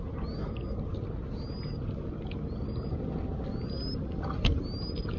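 Steady wind and water noise at a sea shoreline, with a short rising chirp repeating about once a second and a couple of sharp knocks about four and a half seconds in.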